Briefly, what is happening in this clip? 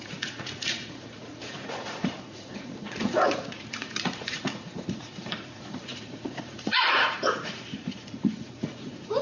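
Irish Water Spaniel puppies barking.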